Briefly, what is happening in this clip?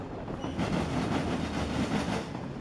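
Freight train of multilevel autorack cars rolling past close by, its wheels clattering on the rails.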